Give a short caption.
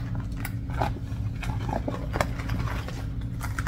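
Packaging and clear vinyl bags being unwrapped and handled.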